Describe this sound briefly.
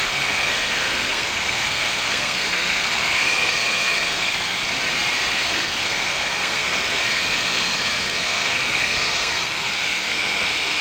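Angle grinder running continuously, grinding and polishing a steel sickle blade.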